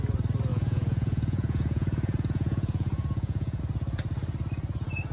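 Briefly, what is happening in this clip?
Vehicle engines running steadily with a fast, even pulse as a loaded sugarcane truck and following motorcycles move slowly along a dirt track.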